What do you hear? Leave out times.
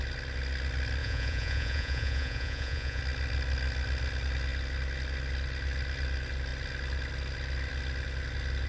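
Minneapolis-Moline GVI tractor's engine running close up.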